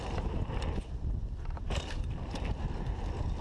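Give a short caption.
Downhill mountain bike descending a dirt trail at speed: wind buffeting the chest-mounted camera's microphone over the rolling of the tyres, with frequent sharp rattles and knocks from the bike over bumps.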